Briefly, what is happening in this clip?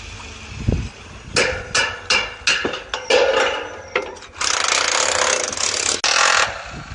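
A Caterpillar excavator's diesel engine runs with a low rumble and occasional knocks. After a cut, a corded handheld power hammer chipping concrete at the foot of timber formwork runs in repeated short bursts, starting and stopping.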